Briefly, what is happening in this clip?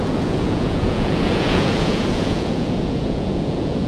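Ocean surf breaking on a sandy beach: a continuous wash of waves.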